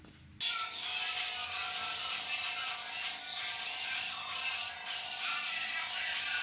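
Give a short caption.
Pressurised spray tool hissing as it blasts a fine mist onto a truck wheel.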